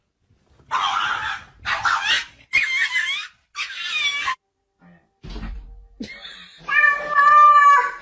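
Cats meowing: several short, rough cries in the first half, then one long, loud, steady meow near the end.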